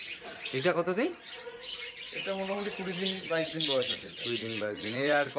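Budgerigar chick, held in the hand, calling in short raspy squawks, with a man's voice underneath.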